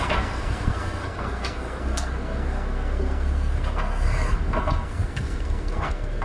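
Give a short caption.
Homemade lever-operated pipe bender pressing a curve into a round steel pipe: repeated metal clinks and knocks as the lever, die and pipe shift against each other.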